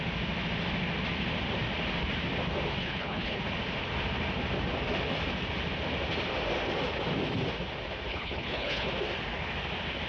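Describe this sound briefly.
Express passenger train running at speed, heard from an open coach doorway: a loud, steady rush of wheel-on-rail and running noise.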